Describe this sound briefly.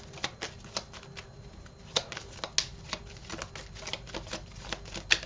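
Tarot cards being handled and leafed through in the hands, a quick irregular run of light card clicks and snaps.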